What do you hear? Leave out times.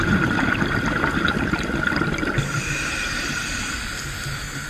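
Scuba diver breathing through a regulator underwater.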